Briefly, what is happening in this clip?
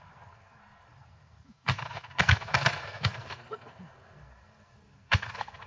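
Brocade Crown Mines roman candles (1.9-inch) firing.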